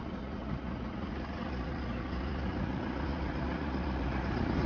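Engine of the safari vehicle carrying the microphone, running with a steady rumble that grows slightly louder.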